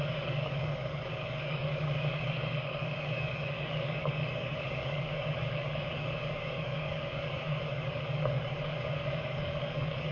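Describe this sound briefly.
Steady rush of air over the canopy of a Grob 103 glider on landing approach, heard inside the cockpit as an even drone with no engine.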